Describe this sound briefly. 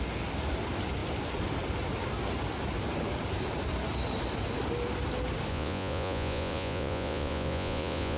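Water jets spraying over a raft-ride channel, their droplets falling onto the water and surrounding surfaces like heavy rain: a steady hiss.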